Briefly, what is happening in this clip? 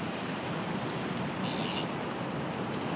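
Sea water rushing and washing against a stone breakwater, with wind on the microphone, as a steady noise.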